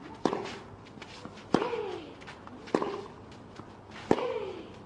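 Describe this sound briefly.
Tennis rally on a clay court.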